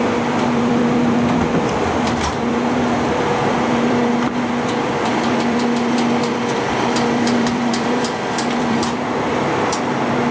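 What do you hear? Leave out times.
Garbage truck running with its rear-loader body at work: engine, hydraulic cart tippers and packer.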